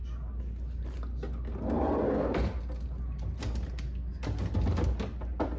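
Groceries being set into a refrigerator: a brief rustle about two seconds in, a sharp knock right after it, then several lighter clunks of containers going onto the shelves.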